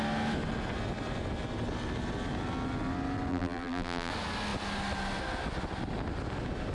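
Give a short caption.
Small-displacement motorcycle engine heard from on board at track speed, its note climbing in pitch under acceleration and breaking off at gear changes, several times over, under a heavy rush of wind and road noise.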